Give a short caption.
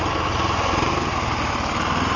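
BMW G650X Challenge's single-cylinder engine running steadily under the rider as the motorcycle rolls slowly through snow.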